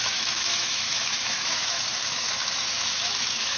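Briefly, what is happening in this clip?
Chicken skewers frying in oil in a skillet: a steady sizzle with a few sharp pops of spattering fat.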